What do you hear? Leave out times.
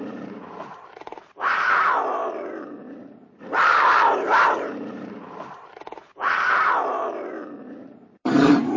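A string of animal calls.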